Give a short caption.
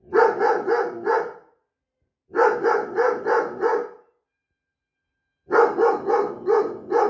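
An 8-month-old Briard puppy's alert barking, in about a dozen quick volleys of three to five barks with short pauses between them.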